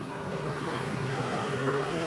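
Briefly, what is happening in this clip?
Street traffic noise.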